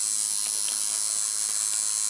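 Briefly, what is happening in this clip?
Coil tattoo machine buzzing steadily at a high pitch as it drives the needle into skin.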